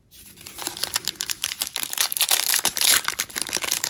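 Foil wrapper of a hockey card pack crinkling and tearing as it is ripped open by hand, starting about half a second in.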